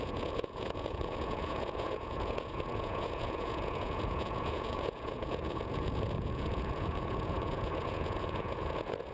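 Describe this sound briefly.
Steady roar of a downhill skateboard's wheels rolling fast on asphalt, mixed with wind rushing over the board-mounted camera.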